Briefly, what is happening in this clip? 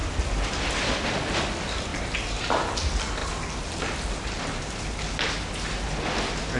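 Footsteps and debris crunching and knocking at irregular times over a low rumble.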